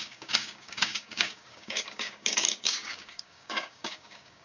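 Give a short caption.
A crinkle cutter chopping carrots on a plastic cutting board.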